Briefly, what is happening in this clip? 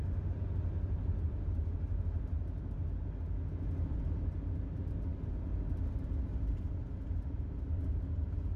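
2001 Orion V diesel transit bus under way, heard from inside the cabin: its Detroit Diesel Series 50 EGR engine and Allison transmission give a steady low rumble with road noise.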